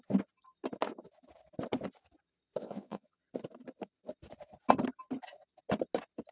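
Vegetable pieces for pickling, unripe melon, carrots and peppers, being dropped and pushed by hand into a large plastic jar: a quick irregular run of knocks and thuds of the pieces against the plastic and each other.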